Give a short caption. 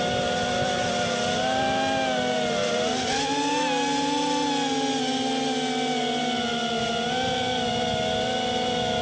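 FPV multirotor drone's electric motors and propellers whining, heard from its onboard camera. The pitch wavers up and down with the throttle as it climbs and flies over the trees.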